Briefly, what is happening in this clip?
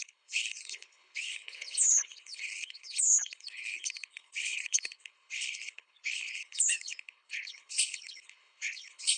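A flock of starlings singing.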